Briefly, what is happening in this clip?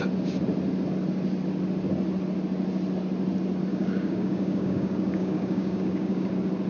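A steady mechanical hum with one even low tone, and a few faint sharp clicks scattered through it.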